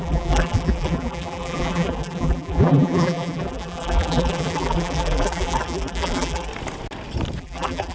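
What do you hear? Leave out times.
Downhill mountain bike descending a dry dirt trail, heard from a camera on the rider: tyres rolling over dirt with a steady rush of noise, and frequent knocks and rattles from the bike.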